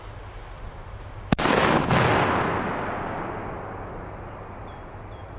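A single very loud bang from a Scorpios T817B flash-powder banger of 1.6 g, about one and a half seconds in, followed by a long echo that fades away over about three seconds.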